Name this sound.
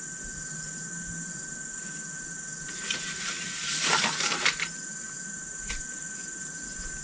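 bamboo poles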